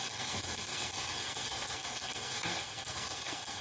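Coated cauliflower florets deep-frying in hot oil: a steady sizzle with fine crackling, the florets about 70% done. One sharper click about two and a half seconds in.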